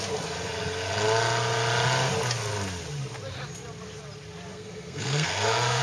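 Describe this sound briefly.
Engine of a caged Suzuki trial 4x4 revving hard in bursts that rise and fall, as the vehicle claws over a steep dirt bank with its front wheels spinning and throwing dirt.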